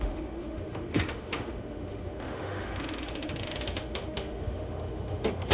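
An exterior door being opened to let a cat out: scattered latch clicks and knocks, a creak in the middle, and a sharper knock near the end.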